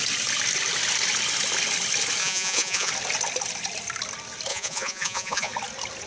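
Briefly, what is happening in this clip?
American Standard Washbrook urinal (1.0 gallon per flush) flushing through its flush valve.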